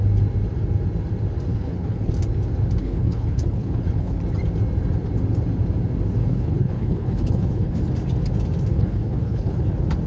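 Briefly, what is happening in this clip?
Steady low rumble inside the cabin of an Airbus A321 on the ground.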